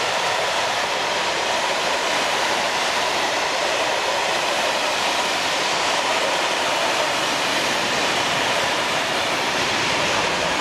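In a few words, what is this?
freight train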